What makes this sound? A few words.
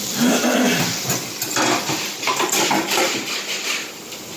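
sizzling steak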